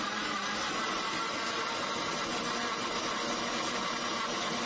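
Electric kitchen mixer grinder running at speed, blending apple and milk into a milkshake in its steel jar: a loud, steady whir.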